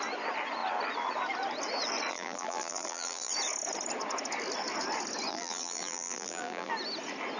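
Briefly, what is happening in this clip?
A large flock of birds calling at once, many short overlapping calls.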